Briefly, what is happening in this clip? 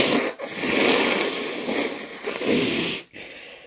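A person blowing their nose and sneezing, wet and messy.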